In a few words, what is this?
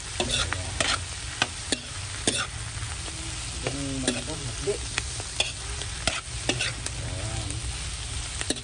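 frying food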